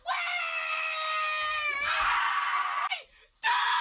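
A person screaming: one long, high held scream that sags slightly in pitch, turns harsh and raspy about two seconds in and breaks off after about three seconds. Another loud yell starts just before the end.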